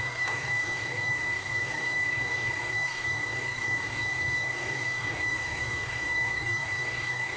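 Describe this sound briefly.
Metal lathe running steadily, spinning a motorcycle cylinder head while a hand-held tool works at the spark-plug hole in its combustion dome.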